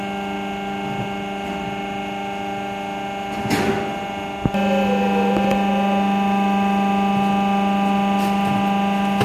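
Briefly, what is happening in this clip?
Vertical hydraulic baler's electric motor and pump humming steadily under load while the ram presses cardboard cartons into a bale, with a few scattered clicks and knocks.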